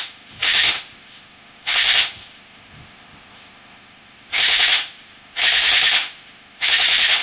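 ASG M15 S.I.R. Sportline airsoft electric gun firing six short bursts of full-auto fire, each a quick rattle of shots lasting under a second. The first burst is very brief.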